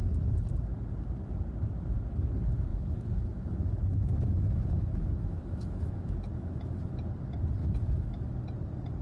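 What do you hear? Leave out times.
Steady low rumble of a car's engine and tyres heard from inside the cabin while driving on wet pavement, swelling slightly now and then.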